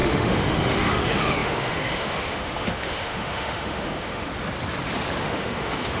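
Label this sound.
sea waves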